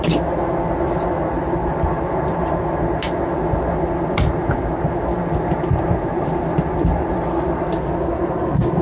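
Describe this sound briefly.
Scattered clicks and knocks of metal parts being handled and fitted together as a brushless motor's can, shaft and end cap are reassembled by hand. A steady background hum runs underneath.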